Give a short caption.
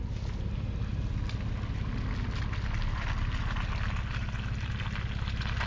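Off-road SUV engine running low and steady at crawling pace.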